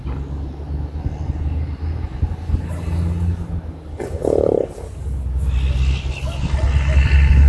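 A horse rolling on the ground in dirt, with one short groan about four seconds in, over a steady low rumble.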